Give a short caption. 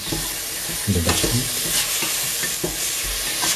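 Duck meat, shallots and garlic sizzling in hot oil in a metal pan while a spatula stirs them, knocking and scraping against the pan in frequent clicks. This is the sauté stage before water is added.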